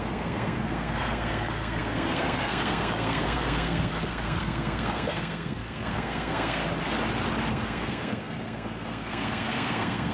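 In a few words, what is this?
bow wave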